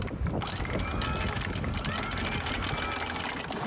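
Anchor chain clattering link by link at the bow of a sailing yacht: a rapid, irregular run of metal clicks.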